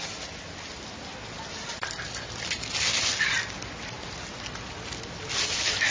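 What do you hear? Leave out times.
Metal hand lime press squeezing lime juice into a clay mortar.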